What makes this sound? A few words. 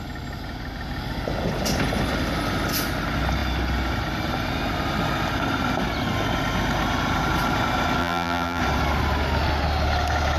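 truck backup alarm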